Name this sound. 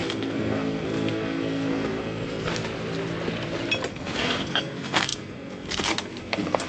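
engine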